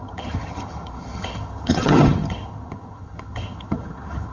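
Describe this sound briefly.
A parcel being unpacked: a few sharp knocks as the box and parts are handled and set down.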